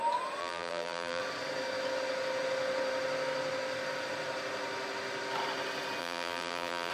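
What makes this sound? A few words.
milling machine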